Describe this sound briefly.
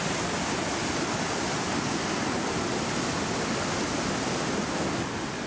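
A river in flood, the Gaduares, rushing in white-water cascades over boulders: a loud, steady rush of water.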